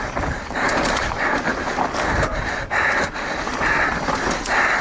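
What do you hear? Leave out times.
Commencal Meta mountain bike running fast down a dirt trail, recorded on a GoPro: wind buffeting the microphone, tyres crunching over dirt with scattered knocks and rattles from the bike. Over it.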